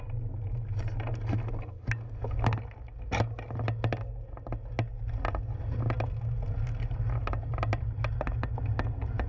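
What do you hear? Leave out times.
Wind buffeting and road rumble picked up by a GoPro camera mounted on the handlebars of a moving bicycle, a steady low rumble with frequent clicks and rattles from bumps in the road surface.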